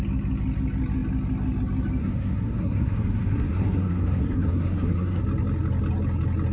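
2016 Camaro SS 6.2-litre LT1 V8 idling steadily through a freshly fitted valveless Borla ATAK axle-back exhaust, with a deep tone. It cuts off suddenly near the end.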